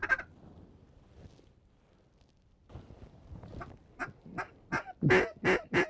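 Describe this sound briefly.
Mallard-style quacking in quick runs.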